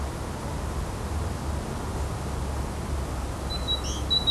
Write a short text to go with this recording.
singing bird at the grave of herbert marcuse, the city, the country & me: april 10, 2011